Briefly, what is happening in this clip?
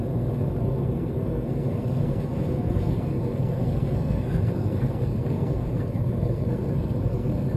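Harman HydroFlex60 wood pellet boiler firing hard, a 'rip roaring' pellet fire in the burn pot: a steady low rumble of flame with an even machine hum underneath.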